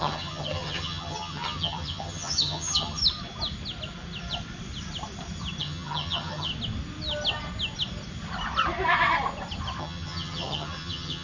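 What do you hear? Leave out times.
Free-range village chickens clucking and calling.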